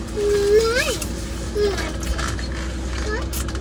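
A person's closed-mouth 'mm' sounds while tasting: one held hum that rises in pitch about a second in, then a few short ones, over a steady low hum.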